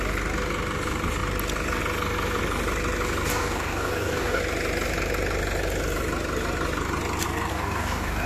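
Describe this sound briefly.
Diesel engines of a backhoe loader and tractors running steadily.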